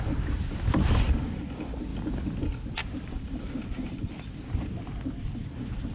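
Low rubbing and rustling as camouflage clothing brushes against the chest-mounted camera while handling gear in a kayak, with one solid knock about half a second in and a sharp click a couple of seconds later.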